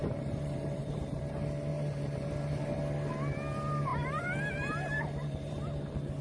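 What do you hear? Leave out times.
Jet ski engine running with a steady drone as it tows a banana boat, heard from the boat over the rush of water.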